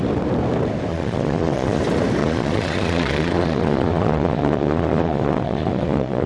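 Wind buffeting the microphone of a camera riding on a moving bicycle: a loud, steady low rumble, with a brief brighter hiss about two and a half seconds in.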